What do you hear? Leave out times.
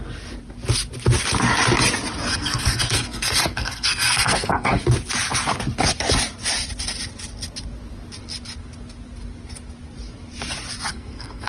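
Sheets and cut pieces of cardstock and patterned paper rustling and sliding as they are handled on a cutting mat.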